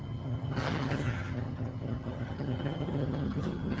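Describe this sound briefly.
LiftMaster 8360 DC chain-drive garage door opener running, raising a sectional door.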